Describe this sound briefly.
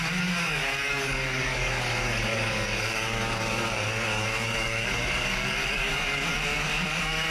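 Racing kart engine heard from on board, its pitch climbing as it accelerates and dropping as it slows for corners, several times over.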